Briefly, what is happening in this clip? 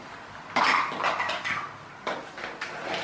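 Hard plastic marble-run track pieces clattering and clicking as they are picked up, knocked against each other and pushed together.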